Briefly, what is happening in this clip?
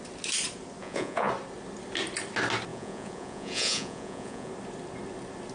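Kitchen clatter: utensils tapping and clinking against a pan and dishes in scattered single knocks, about fifteen of them at irregular gaps, over a faint steady hum.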